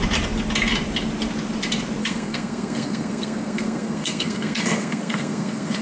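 Light, irregular clicks and taps, a few a second, as a screw and the parts of a climbing tree stand are handled during assembly.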